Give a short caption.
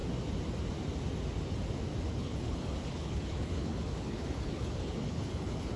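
Fast water of the Niagara River rushing through rapids, with waves breaking and washing over the bank: a steady, even rush heaviest in the low rumble, with no breaks.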